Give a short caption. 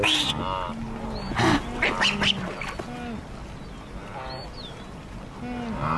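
A herd of blue wildebeest calling with repeated nasal, honking grunts, several overlapping.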